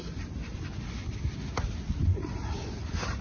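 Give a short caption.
Spiral rasp tool from a tyre plug repair kit being forced by hand into a nail hole in a car tyre to ream it out, rubbing and scraping against the rubber.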